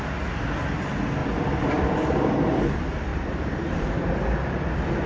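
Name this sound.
jet airliner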